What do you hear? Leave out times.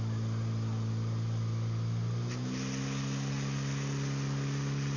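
Portable fire pump's petrol engine running hard at high revs, feeding the attack hoses.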